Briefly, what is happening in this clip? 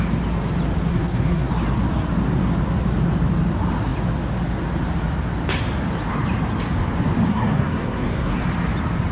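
Outdoor ambience.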